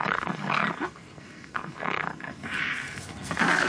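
Foxes snarling and growling over a carcass in a series of short, rough calls, the loudest near the end.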